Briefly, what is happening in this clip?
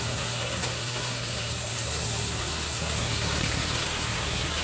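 John Deere 5050D's three-cylinder, 2.9-litre naturally aspirated diesel engine running steadily under load in third low gear, driving a rotavator through wet paddy mud.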